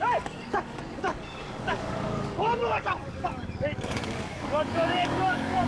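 A person's voice calling out in short, high-pitched bursts, ending in a longer held call near the end, over steady street background noise.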